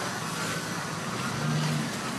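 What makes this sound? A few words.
pickup truck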